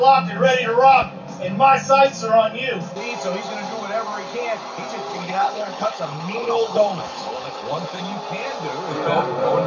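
A man talking for about three seconds, heard from a television broadcast, then a steady din of arena noise with a monster truck engine rising and falling in pitch.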